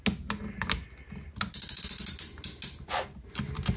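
Small ratchet wrench clicking as its handle is swung back and forth on the overdrive casing nuts, the nuts being loosened gradually and evenly to release the casing. It starts with scattered single clicks, then a fast run of clicks a little under two seconds in lasts about a second, and a few more clicks follow.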